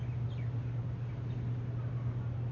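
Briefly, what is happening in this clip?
Steady ambience of breaking ocean surf under a constant low hum.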